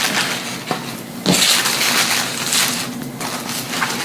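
Paper food wrappings and a paper-lined fries tray rustling and crinkling as they are handled, loudest from about a second in.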